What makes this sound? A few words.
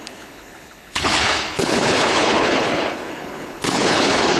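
firework cake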